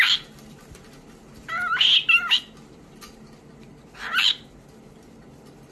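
White cockatoo calling: three short calls about two seconds apart, the middle one broken into several quick syllables with bending pitch.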